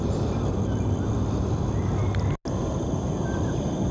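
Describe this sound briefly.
Outdoor park ambience.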